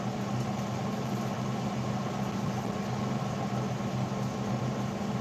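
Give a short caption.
Steady machine hum: a constant low drone with an even hiss over it, unchanging throughout, with a few faint light clicks.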